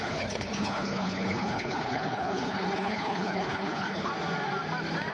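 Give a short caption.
Rallycross cars' engines running hard at race pace, with a voice over them.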